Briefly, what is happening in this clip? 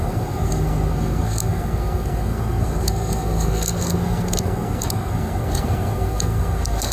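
Kia Seltos driving on a road, heard from inside the cabin: a steady low rumble of engine and tyres.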